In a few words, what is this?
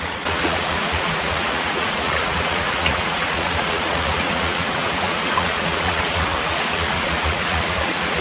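rushing noise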